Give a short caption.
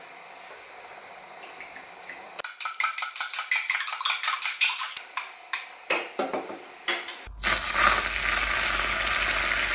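Eggs cracked into a small steel bowl and beaten with quick, even strokes.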